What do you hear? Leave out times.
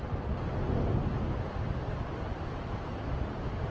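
Charter aircraft passing overhead.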